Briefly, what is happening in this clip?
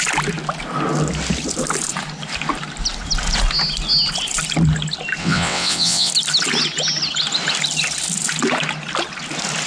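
Canoe paddle strokes in calm water, with water trickling and dripping off the blade and a few sharp knocks.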